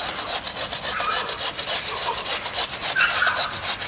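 A saw worked by hand through a tree trunk: a steady series of quick wood-scraping strokes, with no engine.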